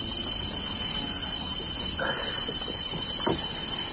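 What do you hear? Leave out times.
Steady, high-pitched drone of rainforest insects. A few short knocks break in.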